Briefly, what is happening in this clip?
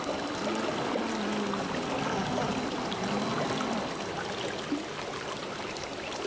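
Shallow creek water flowing and trickling over rocks, with the faint, wavering whine of an RC rock crawler's electric motor and gears under it and a couple of small knocks.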